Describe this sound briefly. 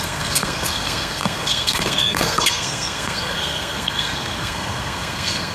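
Tennis rally.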